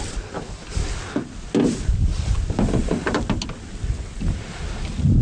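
Scattered sharp knocks and thumps of a catfish and gear being handled against the floor and bench of a small boat, the loudest about one and a half seconds in. Wind rumbles on the microphone near the end.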